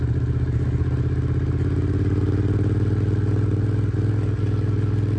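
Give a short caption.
Ducati Monster 821's L-twin engine idling steadily, heard close to its twin-outlet exhaust.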